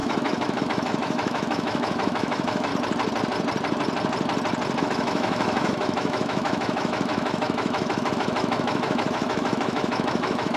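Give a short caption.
Engine of a roadside sugarcane juice crusher running steadily at an even pace, a dense rapid chugging with no change in speed.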